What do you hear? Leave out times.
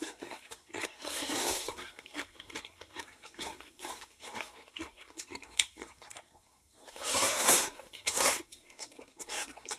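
Close-miked eating of Jjapaghetti black-bean instant noodles with chopsticks.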